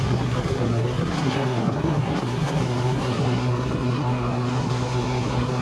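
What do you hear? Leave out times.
Small motorcycle engine running steadily while riding along a road, its pitch rising and falling slightly, with wind noise on the microphone.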